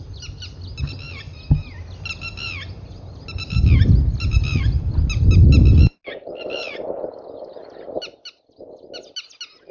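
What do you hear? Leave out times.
Many birds calling in a chorus, with peafowl calling among them.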